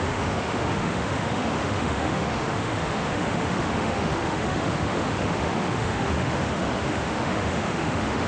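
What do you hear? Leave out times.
Steady rushing of a fast mountain creek spilling over rocks and around a boulder.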